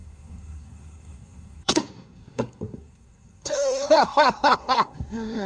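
A crossbow fires with a single sharp snap about two seconds in, followed within a second by two fainter knocks. Then voices break into short excited exclamations.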